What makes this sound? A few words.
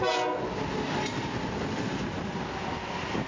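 freight train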